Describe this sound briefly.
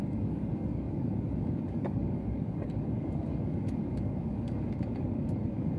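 Steady low rumble inside an airliner cabin during descent for landing: the wing-mounted turbofan engine and the rush of air past the fuselage, heard from a window seat beside the engine.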